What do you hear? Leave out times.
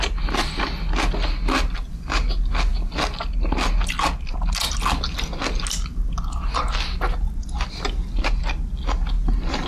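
Close-miked chewing of crunchy pickles: wet crunches and mouth clicks in an irregular, continuous stream.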